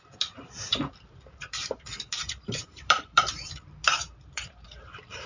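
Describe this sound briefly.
Metal spoon and fork clinking and scraping against a plate while eating, in quick, irregular clicks.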